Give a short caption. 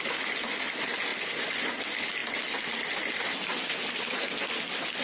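Fast touch-typing on a TVS mechanical computer keyboard: sharp key clicks that soon run together into a dense, continuous clatter.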